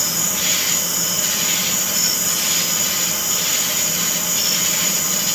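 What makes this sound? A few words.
hiss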